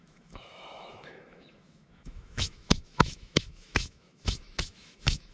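Hands slapping and brushing together a dozen or so times in quick, irregular succession to knock dirt off after baiting a hook with a worm. A soft rustle comes before the slaps.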